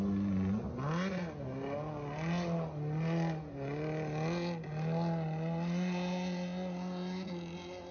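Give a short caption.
Lada Niva 4x4 engines revving hard as the cars drive through deep mud.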